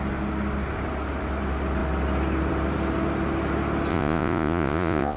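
A vehicle engine running steadily with a low, even hum, stopping suddenly near the end.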